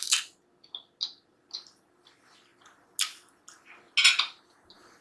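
Close-miked gnawing on a fried chicken drumstick bone, with scattered sharp crunches and clicks and quiet gaps between, along with clinks of a knife and fork against a plate. The loudest bursts come just after the start and again two and a half to four seconds in.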